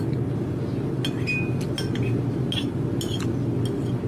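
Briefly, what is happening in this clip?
A metal spoon clinking and scraping against a ceramic plate in short, irregular taps while someone eats, over a steady low hum.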